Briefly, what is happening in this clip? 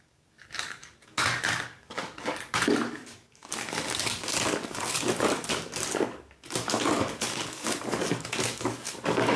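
Wrappers and packaging of surprise eggs and candies crinkling and crunching as they are handled and torn open, in long runs with short pauses.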